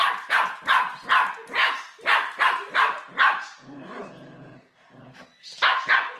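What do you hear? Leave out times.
Small dogs barking fast and sharply at a toy helicopter.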